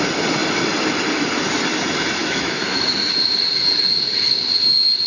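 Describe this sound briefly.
An ER9M electric multiple unit running past on its arrival, its wheels and carriages rumbling on the track, with thin high squealing tones over the rumble.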